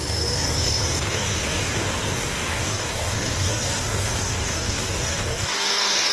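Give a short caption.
TS-20B aircraft turbine starter, a small gas turbine, running with a steady loud roar and whine.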